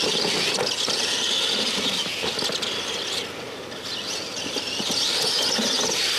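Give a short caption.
Radio-controlled monster trucks racing on a dirt track, their motors whining up and down and their tyres scrabbling on the dirt.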